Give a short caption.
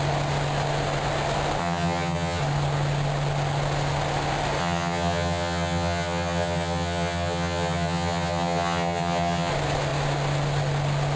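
Short Skyvan's twin turboprop engines and propellers droning steadily, heard from inside the cockpit during the steep descent after the skydivers' exit.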